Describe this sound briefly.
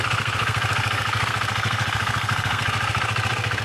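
KTM 390 Duke's single-cylinder engine idling steadily.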